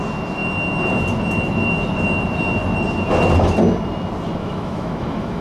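Tram doors closing at a stop: a steady high warning tone sounds for about four seconds, then the doors shut with two loud thumps about three and a half seconds in, over the tram's steady background noise.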